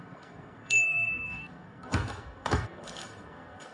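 A single bright ding that rings and fades over under a second, followed about a second later by two dull thumps about half a second apart, with faint paper and desk clatter around them.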